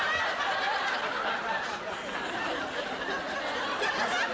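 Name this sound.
audience laughter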